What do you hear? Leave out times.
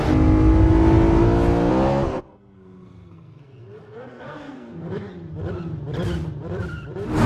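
Sport motorcycle engines revving hard at high speed, their pitch rising and falling repeatedly.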